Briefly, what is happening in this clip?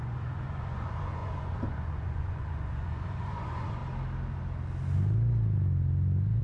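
BMW E46 M3's S54 straight-six heard from inside the cabin, running low and steady at city traffic speed.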